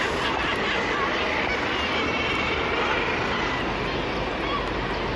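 A seabird colony calling: a chorus of many overlapping bird cries from the nesting cliffs, faint, over a steady hiss.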